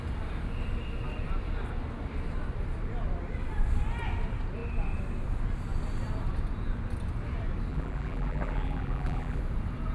Taibao City, Chiayi County - The square outside the station
The square outside the station, Traffic Sound, Binaural recordings, Zoom H4n+ Soundman OKM II
Taibao City, Chiayi County, Taiwan, 1 February 2014